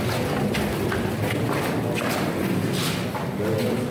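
Footsteps of several people walking on a hard floor, irregular shoe clicks and scuffs, under low murmuring voices.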